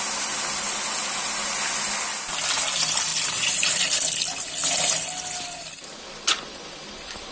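Tap water running into a metal pot of rice as it is rinsed by hand, loudest from about two seconds in for a few seconds. Before it, a steady hiss from a pot of water at the boil; after it, a single click and a softer steady hiss.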